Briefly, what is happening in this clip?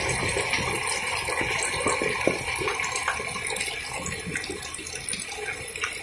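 Heavy monsoon rain falling on a yard, with water pouring off a roof edge and splashing onto the wet ground in many small splashes and drips.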